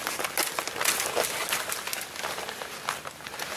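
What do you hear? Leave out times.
Thin dry twigs being snapped and broken by hand for kindling.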